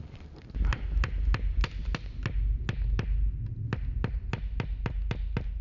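A quick, even series of sharp knocks, about three to four a second, starting about half a second in, over a low rumble.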